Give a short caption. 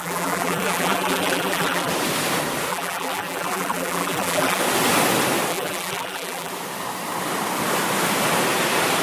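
Ocean waves crashing.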